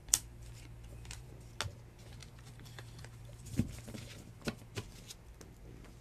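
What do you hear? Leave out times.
Trading cards being sorted by hand and the stack set down on a table mat: light card handling with a few sharp clicks spread through, over a steady low hum.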